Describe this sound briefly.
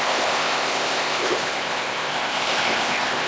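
Surf breaking and washing up a sandy beach: a steady rushing hiss.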